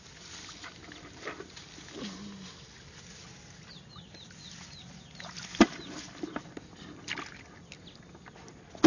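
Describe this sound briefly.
Shallow water sloshing and splashing in short bursts, with three sharp knocks spread through it.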